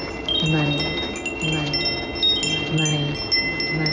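Wind chimes ringing: a scatter of clear, high bell-like tones that strike one after another and ring on, over short low hum pulses about once a second.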